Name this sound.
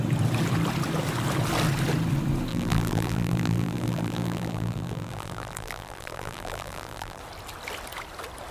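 frying onions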